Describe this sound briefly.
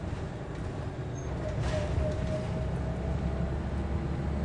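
Scania L94UB single-deck bus heard from inside the saloon while driving.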